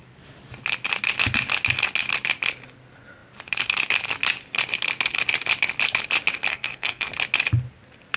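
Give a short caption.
Plastic Pyraminx puzzle being turned by hand.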